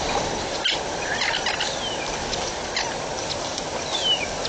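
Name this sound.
birds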